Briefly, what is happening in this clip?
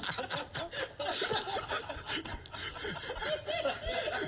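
A man's stifled laughter in short breathy snickers and gasps, broken up by small bumps and rubs of a phone being handled.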